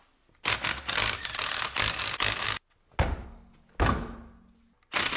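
Cordless Ryobi impact wrench hammering on a wheel's lug nuts for about two seconds, then two heavy thuds, then the impact wrench starting again near the end.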